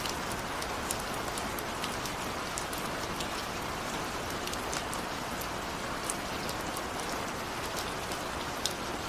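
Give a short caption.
Steady rain, a continuous even hiss with scattered sharp ticks of single drops.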